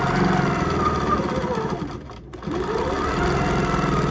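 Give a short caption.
Longarm quilting machine stitching in bursts, its motor pitch rising and falling as the needle speeds up and slows down, with quieter pauses between runs. The footage is sped up, so the stitching sounds fast and high.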